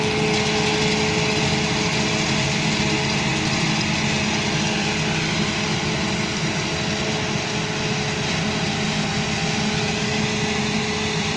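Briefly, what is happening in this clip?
Claas Jaguar 840 forage harvester chopping standing maize for silage, with a tractor running alongside towing the trailer it fills: a steady heavy machinery drone with a constant whine, growing gradually fainter as the machines move away.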